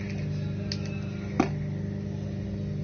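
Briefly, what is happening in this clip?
Spinning reel being cranked and handled by hand: a few sharp clicks.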